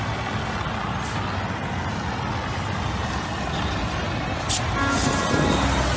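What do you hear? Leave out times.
Handheld fire extinguisher discharging with a steady hiss, sprayed onto a burning car.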